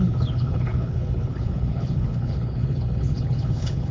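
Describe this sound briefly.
A steady low hum, with chickens clucking now and then.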